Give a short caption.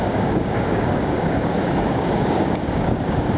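Wind buffeting the microphone over the steady rush of rough Atlantic surf breaking on rocks.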